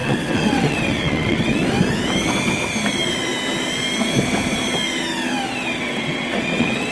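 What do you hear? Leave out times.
Electric fishing reel winding in line.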